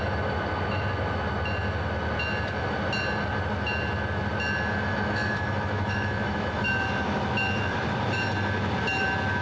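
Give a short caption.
A lash-up of three EMD GP-35 diesel locomotives, turbocharged V16 engines working hard, passing close by with a steady deep engine drone.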